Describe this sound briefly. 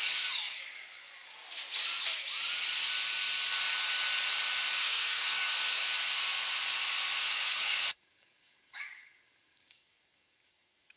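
Dyson stick vacuum cleaner running with a steady high-pitched whine.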